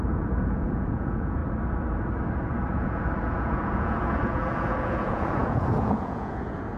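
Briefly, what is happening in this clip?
Union Pacific diesel locomotives running as they lead a double-stack container train past. The steady engine and train noise swells and eases several times.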